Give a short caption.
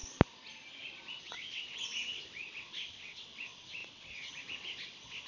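Birds chirping with many short, high calls.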